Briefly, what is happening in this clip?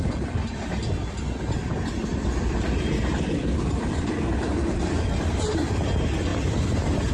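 Freight train cars rolling past at speed: a steady heavy rumble with the clickety-clack of steel wheels over the rails and crossing, while the crossing's warning bells keep ringing.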